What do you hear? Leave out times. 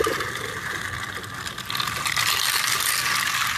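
Small battery-powered toy car from a Create A Road dinosaur track set running along its bendable plastic track, its motor and gears making a steady mechanical whirr with a few clicks.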